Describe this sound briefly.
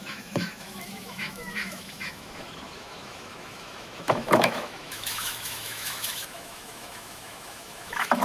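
A stream of dry salt pouring with a hiss into a plastic basin, between two short bursts of clattering and splashing.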